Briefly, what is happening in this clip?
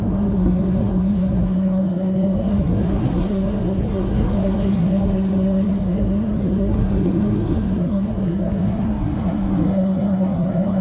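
Jet ski engine running at a steady high speed, its drone holding an even pitch, with water spray rushing past the hull.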